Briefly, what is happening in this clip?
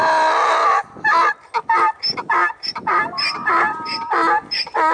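Donkey braying.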